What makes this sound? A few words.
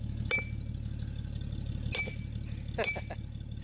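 hammer and chisel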